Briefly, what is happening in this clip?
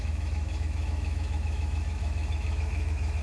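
Custom Jeep CJ7's 350 cubic-inch Chevrolet V8, built with a 282 cam and breathing through a Magnaflow dual exhaust, idling steadily with an even low throb.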